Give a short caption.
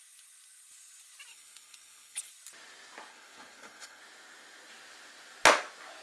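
Hand tools on an opened iMac G5: faint clicks of small screwdrivers against screws and the metal display frame.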